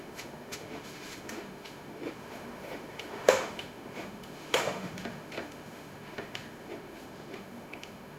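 Close-miked eating of crunchy Indian fried snacks and puffed rice: small chewing and crunching clicks, with two louder sharp knocks about three and a half and five seconds in.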